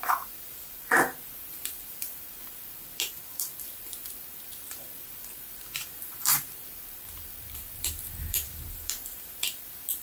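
A small plastic spatula scraping and tapping waxy lip balm out of its round plastic shell: sparse, faint clicks and small sticky crackles, the loudest about a second in.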